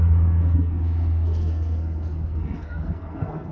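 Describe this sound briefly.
UH-60 Black Hawk helicopter flying overhead.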